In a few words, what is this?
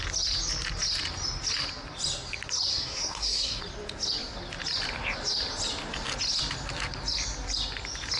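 bird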